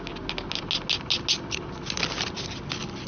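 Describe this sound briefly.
Thin plastic wrapper packets crinkling and crumpling as they are handled, in irregular bursts with small clicks.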